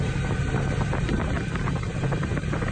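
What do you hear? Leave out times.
Wind rushing over the microphone of a moving vehicle, a loud steady low rumble, with road noise underneath.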